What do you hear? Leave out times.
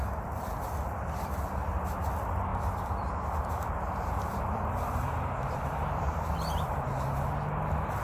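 Footsteps walking on grass, a steady run of soft steps, over a constant outdoor hiss.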